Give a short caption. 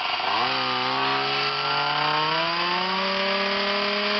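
Loud exhausts of modified vehicles, each revved up and held at steady high revs for a sound-level meter reading.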